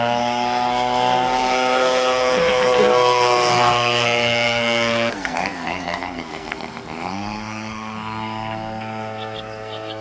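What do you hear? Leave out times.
Gasoline engine of a radio-controlled model airplane in flight, running at high revs with its propeller buzz.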